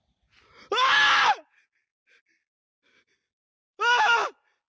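Two loud, pitched cries, each about half a second long and about three seconds apart.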